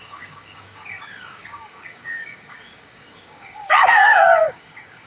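A domestic cat meows once, loud and falling in pitch, about three and a half seconds in, with small birds chirping faintly beforehand.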